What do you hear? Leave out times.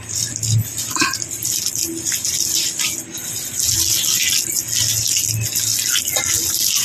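Fingers mixing a wet spice paste of masala powders, lemon juice and oil in a stainless steel bowl.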